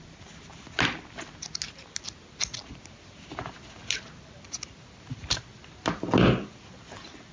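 Small green-handled pliers snipping and working at electrical wire: a series of irregular sharp clicks and snips, the loudest and longest a little after six seconds in.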